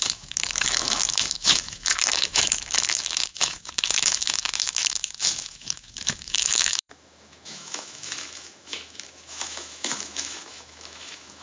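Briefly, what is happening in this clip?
Pink clear slime packed with plastic pearl beads squeezed and kneaded by hand, a dense run of crackling clicks and squelches.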